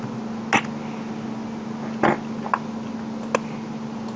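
Four faint, separate computer mouse clicks, irregularly spaced, over a faint steady low hum.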